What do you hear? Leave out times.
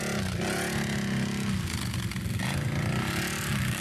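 ATV engine revving up and down repeatedly under load while the quad is bogged in deep mud, its rider working the throttle from beside the machine.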